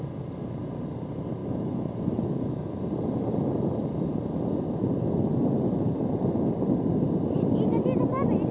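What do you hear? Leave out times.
Steady engine and road rumble of a moving road vehicle.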